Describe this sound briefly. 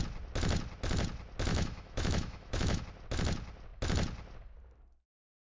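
Rifle gunfire.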